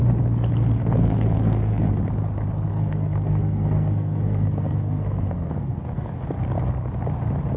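BMW R nineT's air/oil-cooled boxer twin running steadily at road speed under a rush of wind and rain. The engine note fades about five seconds in.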